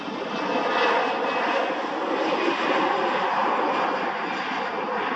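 Twin-engine jet airliner's turbofan engines running as it rolls along the runway: a loud, steady rushing noise with a faint steady hum running through it.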